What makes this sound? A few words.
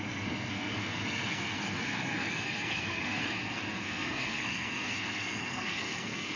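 excavator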